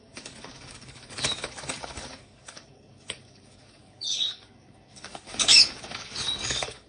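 Lovebirds scuffling and flapping their wings on a tiled floor, in two rustling spells with a few sharp taps, and a short high chirp midway.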